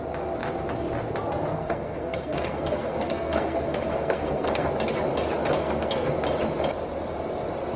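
Metal spatulas clattering and scraping against a metal karahi as curry is stirred hard: quick, irregular clicks and clanks, thickest through the middle and thinning near the end, over a steady low rumble.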